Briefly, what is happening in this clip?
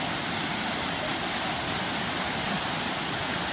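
Waterfall spilling down stepped rock ledges into a pool: a steady, even rush of water.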